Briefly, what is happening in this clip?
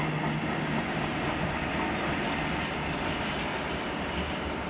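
A freight train of hooded, covered wagons passing close by, with steady wheel-on-rail noise from the wagons.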